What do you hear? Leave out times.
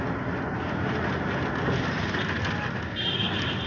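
Traffic noise with vehicle horns.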